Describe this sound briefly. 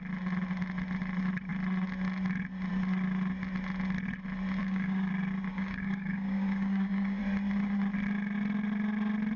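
Suzuki sport bike engine pulling steadily uphill.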